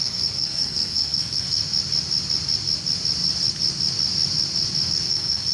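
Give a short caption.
Insects, crickets or cicadas, keep up a steady, high-pitched trill with a fast, even pulse, over a faint low hum.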